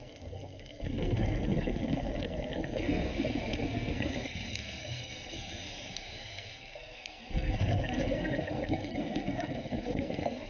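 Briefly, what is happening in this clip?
Scuba diver's exhaled bubbles from the regulator, heard underwater.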